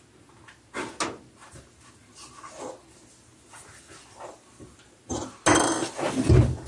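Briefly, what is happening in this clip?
Leather straps and a wooden stirrup handled on a wooden workbench: soft rustles and taps.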